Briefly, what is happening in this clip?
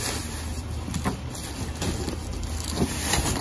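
Scattered rustling and light knocks of cardboard boxes, packaging and plastic bags being moved around in a metal dumpster by gloved hands, over a steady low hum.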